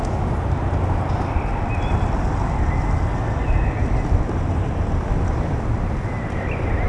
Berlin: Vermessungspunkt Friedel- / Pflügerstraße - Klangvermessung Kreuzkölln ::: 12.07.2012 ::: 04:26
Berlin, Germany, July 2012